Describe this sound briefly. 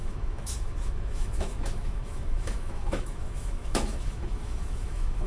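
Hands kneading pearl millet dough in a large steel plate: soft pressing and squishing, with irregular light knocks and clicks from the plate, over a steady low rumble.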